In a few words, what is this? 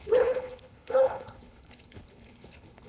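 dog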